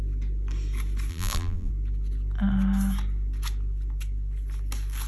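Paper sticker-book pages and sticker sheets being handled and flipped: soft rustling with light ticks, one sharper tick about one and a half seconds in, over a steady low hum.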